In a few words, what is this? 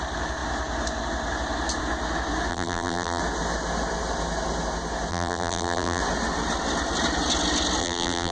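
freight train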